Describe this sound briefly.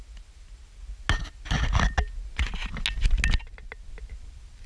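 Handling noise on a GoPro camera as it is turned to pan.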